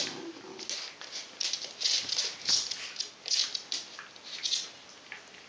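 Cairn terrier tussling with a large stuffed toy: a run of short, irregular scuffling and play noises that thins out near the end.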